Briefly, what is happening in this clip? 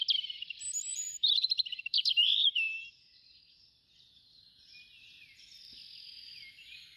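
European robin singing.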